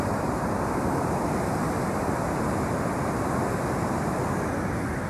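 Steady rushing outdoor noise at an even level, with no distinct events.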